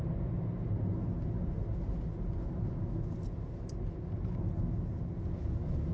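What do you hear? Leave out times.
Maruti Suzuki Baleno being driven, heard from inside the cabin: a steady low rumble of road and engine noise.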